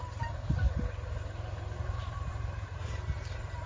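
Wind rumbling on a handheld microphone, with a faint steady hum from a distant engine and a few soft thumps about half a second in.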